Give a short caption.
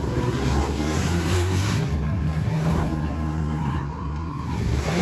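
Several four-cylinder demolition derby cars revving hard at once, their engine pitches rising and falling as they push and ram one another.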